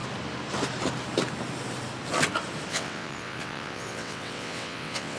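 Low outdoor background with scattered knocks and clicks as a chainsaw is handled and set against a log; the saw is not running. Two short high chirps sound in the middle.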